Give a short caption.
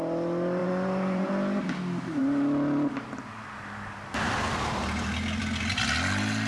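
Modified cars accelerating hard away one after another. Each engine's pitch climbs and drops back again and again as it revs up through the gears.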